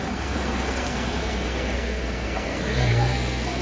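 Murmur of a large seated crowd of students over a steady low rumble, which swells briefly into a louder low hum about three seconds in.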